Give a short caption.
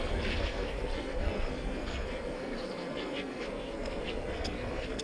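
A huge flock of lesser flamingos calling all at once, a dense, unbroken din of overlapping honks and chatter, with a low rumble underneath.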